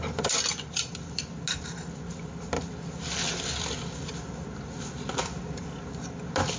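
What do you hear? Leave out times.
Tableware clinking and knocking as dishes and a rice bowl are handled and set down on a serving tray.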